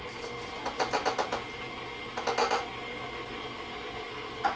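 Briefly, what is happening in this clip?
Electric stand mixer running steadily, creaming butter and sugar in its steel bowl. Sharp clinks and taps sound over it as ingredients go in.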